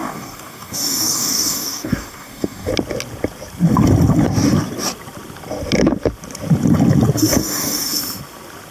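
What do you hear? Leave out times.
Scuba diver breathing through a regulator underwater.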